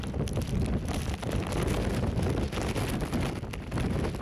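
Wind buffeting the microphone over the low rumble of a Boeing 747's jet engines.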